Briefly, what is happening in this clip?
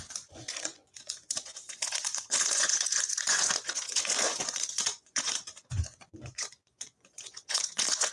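Foil wrappers of Panini Mosaic basketball card packs being torn open and crinkled by hand, in three long bursts of crinkling with short pauses between, and a few soft thumps.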